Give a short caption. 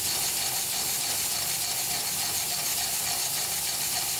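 3D-printed oscillating-cylinder air engine running steadily on compressed air: a continuous hiss of air venting from the pivoting cylinder with a fast mechanical clatter.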